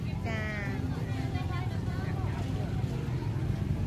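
A person speaking briefly about half a second in, then fainter voices of other people talking, over a steady low rumble.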